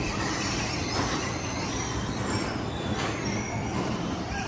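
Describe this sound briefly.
Electric bumper cars rolling and whirring around an indoor rink, a steady loud rumbling din, with a few short high squeaks and light knocks in the mix.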